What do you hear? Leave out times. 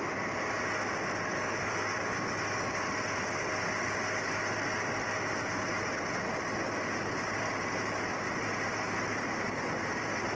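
Zillertalbahn diesel railcar running steadily: a constant engine hum under steady running noise.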